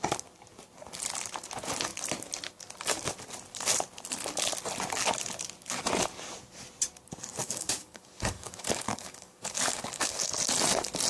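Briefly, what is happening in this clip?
Packaging being crinkled and torn open by hand, in irregular rustling bursts.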